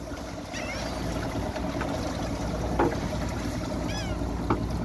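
Cast net full of live bait pilchards being emptied into a fibreglass boat livewell: scattered sharp taps of net weights and flapping fish against the hull over a steady low hum of the running aerator pump.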